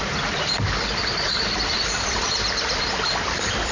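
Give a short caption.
Small forest stream trickling steadily, with small birds chirping now and then and a few brief sharp clicks.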